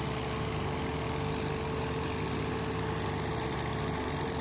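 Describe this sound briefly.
Several diesel tractor engines running hard together, chained in a line and straining under a heavy pulling load, their engine notes overlapping.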